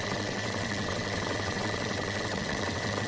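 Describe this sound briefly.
Car engine idling under the hood with a steady high whine from the belt-driven accessories, which the owner takes for an A/C compressor low on oil.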